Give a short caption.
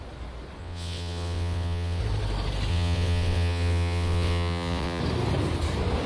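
A heavy lorry passes on a wet road.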